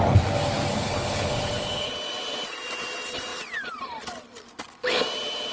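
Vacuum cleaner running with its hose on the valve of a vacuum storage bag, drawing the air out of a packed sail. About three seconds in, the motor winds down with a falling whine. It starts up again about four and a half seconds in.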